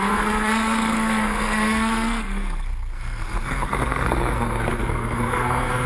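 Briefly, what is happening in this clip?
A 125cc two-stroke racing kart engine at speed, heard from on board, its pitch climbing steadily as the kart accelerates down each straight and falling back as it slows for corners, several times over.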